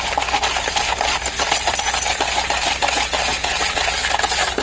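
Whisk stirring dendritic salt in a clear plastic tub: a steady gritty scraping of salt grains, with small clicks as the whisk strikes the tub.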